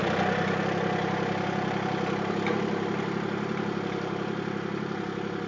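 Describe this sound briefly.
Kubota L2501 compact tractor's three-cylinder diesel engine running.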